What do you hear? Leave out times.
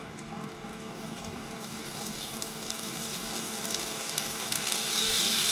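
Water running from a faucet into a sink, splashing onto the drain stopper.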